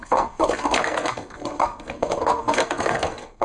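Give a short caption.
Plastic sport-stacking cups clattering in rapid runs of clicks as they are upstacked and downstacked at speed through a stacking cycle.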